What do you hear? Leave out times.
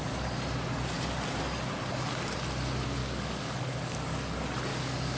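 Boat engine running steadily underway, a low even drone, with water rushing past the hull and wind.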